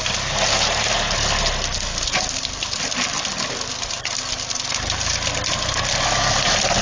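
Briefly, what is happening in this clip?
Old Hough HE wheel loader's engine running low and steady as it pushes brush.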